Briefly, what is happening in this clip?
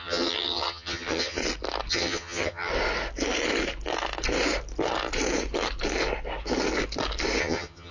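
Close-miked eating of spicy enoki mushrooms: strands drawn into the mouth and chewed, with wet, crunchy, irregular mouth sounds.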